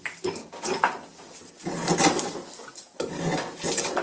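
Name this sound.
drawknife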